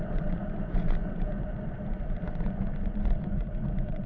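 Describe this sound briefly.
Wind buffeting the microphone on a fast downhill bicycle ride, with a steady rushing roar of wind and tyres and several sharp knocks and rattles from bumps in the road.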